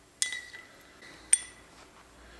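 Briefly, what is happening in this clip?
Metal clinking as cutters and their fixings are fitted into a Whitehill cutter block with a hex key.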